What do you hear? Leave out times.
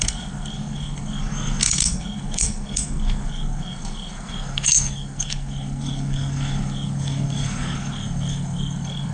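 Small metal ratchet parts and hand tools handled on a cloth-covered workbench while a Plomb 3/8-drive ratchet head is put back together: scattered light metallic clinks and clicks.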